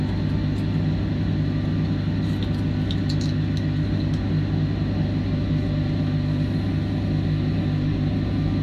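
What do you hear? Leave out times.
A steady low hum runs under everything.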